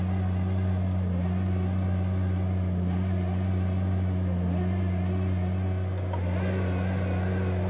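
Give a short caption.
Gehl mini loader's engine running steadily under load, driving a Bradco 615 chain trencher attachment that is cutting a trench through soil.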